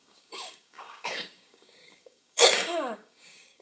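A person stifling laughter: short muffled bursts of breath, three of them, the loudest about two-thirds of the way in.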